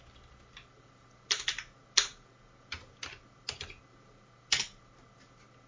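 Computer keyboard being typed on: faint, irregular keystrokes in small clusters, with one louder keystroke near the end.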